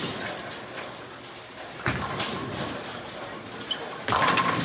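Bowling alley sounds: a ball rolling and pins crashing, with a sudden clatter about two seconds in and a louder crash about four seconds in.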